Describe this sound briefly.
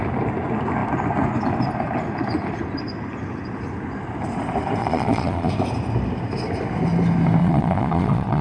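Road traffic at a rail grade crossing: vehicles pass one after another in rising and falling swells over a low, steady rumble.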